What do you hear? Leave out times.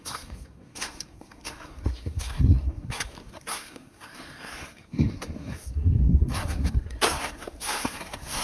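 Footsteps in wet, thawing snow and slush over matted grass.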